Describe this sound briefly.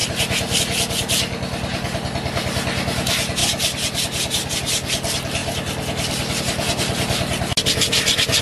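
Sandpaper rubbed rapidly back and forth over carved wood: hand sanding, a continuous scratchy rasp that swells and eases with the strokes. A steady low hum runs underneath.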